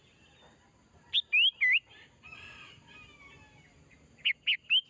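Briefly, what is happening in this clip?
Sooty-headed bulbul calling.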